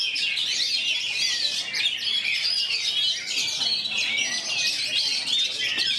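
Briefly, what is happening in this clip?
Many caged songbirds, oriental magpie-robins (kacer) among them, singing at once in a singing contest: a dense, continuous chorus of overlapping fast chirps and trills.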